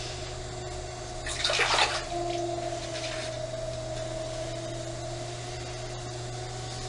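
Electric potter's wheel motor humming steadily as the wheel spins, with a brief wet swishing noise about two seconds in as hands work the wet clay.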